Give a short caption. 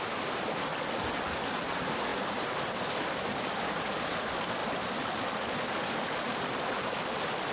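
Mountain stream running over rocks, a steady rush of water.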